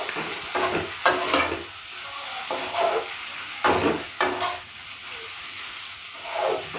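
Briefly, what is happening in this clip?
Fried cauliflower pieces being stirred into a sizzling onion-garlic sauce in a metal kadhai with a wooden spatula, the spatula scraping the pan in repeated strokes over a steady frying sizzle.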